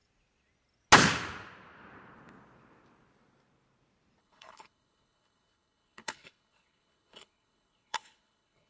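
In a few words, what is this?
rifle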